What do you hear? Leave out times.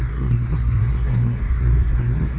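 A steady low rumble runs without a break, with a constant high-pitched drone above it.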